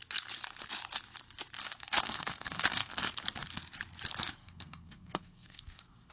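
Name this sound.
card pack wrapper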